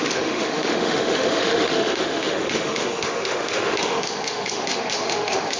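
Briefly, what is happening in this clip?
Handheld butane torch burning with a steady hiss as it is passed over wet acrylic paint.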